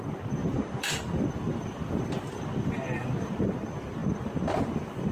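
Metal parts and hand tools clicking and knocking during hands-on work in a car's engine bay: three sharp clicks, the loudest about a second in, over low shuffling and rustling.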